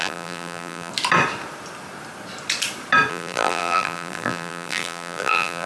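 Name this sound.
wooden spoon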